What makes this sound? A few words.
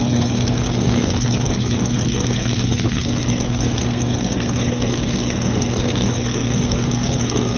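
room tone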